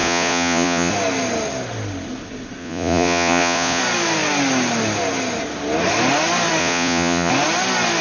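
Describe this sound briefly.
Honda NSX NA1's V6, through a Mugen exhaust, free-revving while the car stands still.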